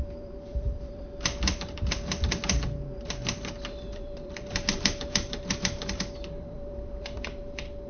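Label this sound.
typewriter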